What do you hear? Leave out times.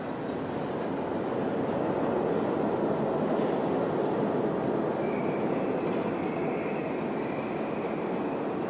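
Subway train running along a station platform.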